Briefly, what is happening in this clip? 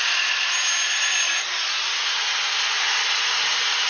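Angle grinder with a sanding disc running steadily against the oak staves of a barrel, a high motor whine over the rasp of sanding.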